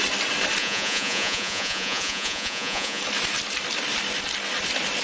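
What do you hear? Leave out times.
High-speed straw packing machine running: a steady, dense clatter of rapid ticks over a constant low hum and a thin high whine.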